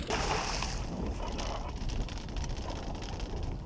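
Wind rumbling on the microphone over water around the boat, with some splashing from a large hooked blue catfish at the surface beside the landing net.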